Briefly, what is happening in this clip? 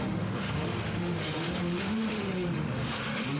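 Crash-damaged Rover P4 banger's engine running, its revs rising and falling unevenly as the car moves, under a crackly noise.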